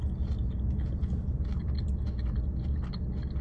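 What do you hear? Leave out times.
Close-up chewing and biting of a fried mac and cheese bite.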